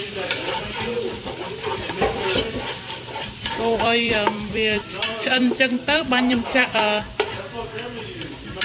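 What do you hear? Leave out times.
A wooden spoon stirring and scraping minced aromatics sautéing in oil in a nonstick pot, with a steady sizzle.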